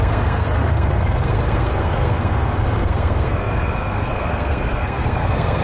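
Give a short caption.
Crickets trilling steadily.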